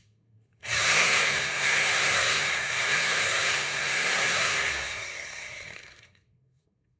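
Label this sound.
hammer drill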